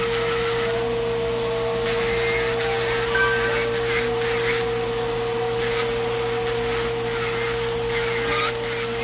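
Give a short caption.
Electric nail drill running with a steady whine as its bit grinds down a thick, fungus-infected toenail, with short scratchy rasps as the bit scrapes the nail.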